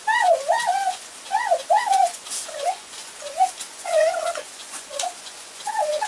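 An animal's short, high calls, about two a second, each bending up and down in pitch.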